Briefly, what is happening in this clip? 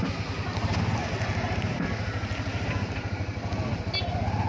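TVS King auto-rickshaw's single-cylinder engine running under way, heard from the driver's seat as a steady rapid low pulse.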